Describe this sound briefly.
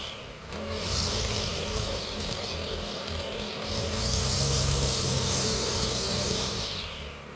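Petrol brush cutter running, revving up and down again and again as it cuts weeds, with a hiss from the cutting head.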